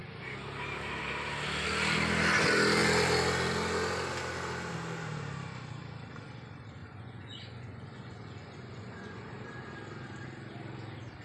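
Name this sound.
vehicle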